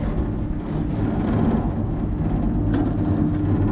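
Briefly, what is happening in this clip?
Chairlift machinery running at the loading station: a steady hum, with repeated clacks and rattles as chairs and the haul rope pass over the station wheels.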